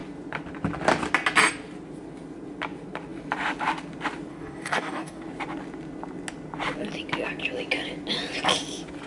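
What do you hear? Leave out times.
Preparing a whole pomegranate on a plastic cutting board: scattered knocks, clicks and scrapes of a knife, the fruit and hands against the board.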